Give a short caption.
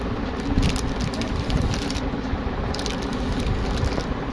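Plastic chocolate-bar wrappers crinkling in short bursts as a hand handles them, over a steady low background rumble.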